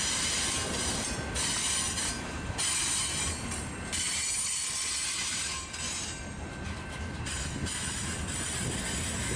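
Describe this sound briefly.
Freight cars of a mixed freight train rolling past close by.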